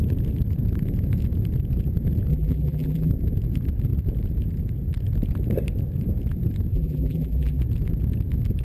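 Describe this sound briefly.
Wind rumbling on the microphone of a camera riding on a moving bicycle, with tyre noise from a wet road: a steady low rumble.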